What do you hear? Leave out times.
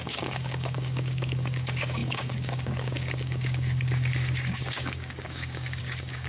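Young kid goat suckling milk from a baby bottle: wet sucking and smacking.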